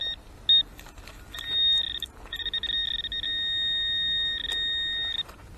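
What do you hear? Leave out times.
Garrett Ace 250 metal detector giving its target tone.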